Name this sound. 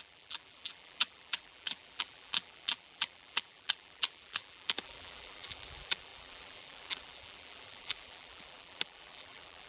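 knife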